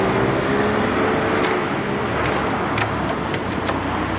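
Honda Monkey Z50's small four-stroke single idling steadily through a straight-pipe exhaust.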